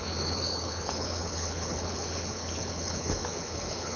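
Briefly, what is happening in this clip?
Insects chirping steadily with a high-pitched, pulsing trill, over a low steady hum.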